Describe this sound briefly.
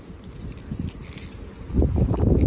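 Pea pods being picked by hand from the vines.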